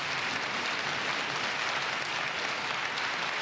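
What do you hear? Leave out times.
Studio audience applauding, a dense, even clapping.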